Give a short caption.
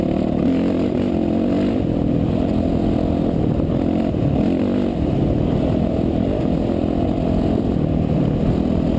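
Off-road motorcycle engine running while the bike is ridden over gravel. The engine note rises and falls with the throttle.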